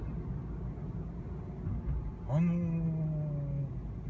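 Steady low drive noise inside the cabin of a Mazda Demio XD, a 1.5-litre diesel, moving through town traffic. About two and a half seconds in, a man gives one long hum, slightly falling in pitch, for about a second and a half.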